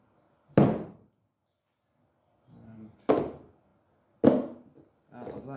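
Three heavy clunks of cut steel pieces being set down on a steel chequer-plate workbench: one about a second in, then two more a second apart past the middle, each ringing briefly.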